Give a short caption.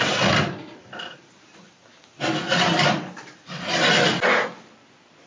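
Baking sheets scraping and sliding across a wire oven rack as the pans of scones are pulled out of the oven, in about five short rasping strokes.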